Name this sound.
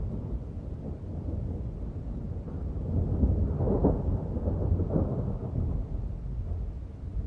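thunder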